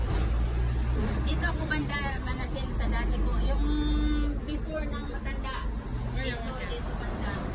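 Hong Kong double-decker tram running, a steady low rumble from the car, with passengers' voices over it.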